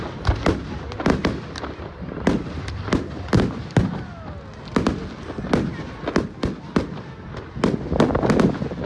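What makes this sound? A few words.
fireworks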